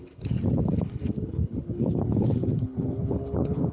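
Footsteps crunching through dry grass, brush and loose stones, with irregular knocks and rustles from the handheld camera moving through the undergrowth.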